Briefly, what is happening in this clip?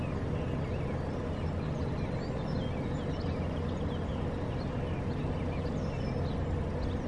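Steady low hum of an idling car engine.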